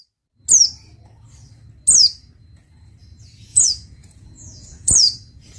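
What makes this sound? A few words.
white-eye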